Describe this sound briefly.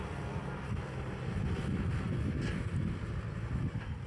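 Kubota M6040SU tractor's diesel engine running steadily while ploughing a field, heard at a distance under irregular wind buffeting on the microphone.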